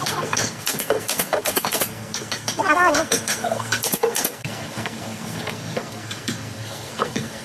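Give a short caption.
Pneumatic nail gun firing nails into pine roof boards, sharp clacks in quick runs of several shots with pauses between.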